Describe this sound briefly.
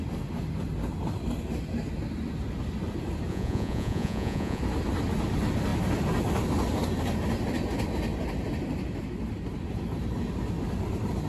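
A long mixed freight train's cars rolling past at close range: steady rumble and rattle of steel wheels on the rails, with clickety-clack over the rail joints, swelling and easing a little as the cars go by.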